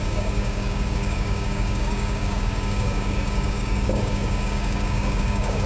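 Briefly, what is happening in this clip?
Ambient drone: a steady low rumble under several held tones.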